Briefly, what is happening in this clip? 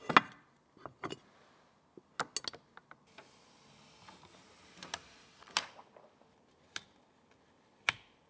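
Scattered clicks and taps of plastic and metal PC parts being fitted into a small case.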